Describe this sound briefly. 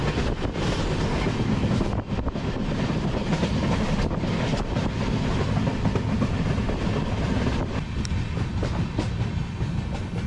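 Express passenger train running, a steady rumble with the wheels clattering on the rails.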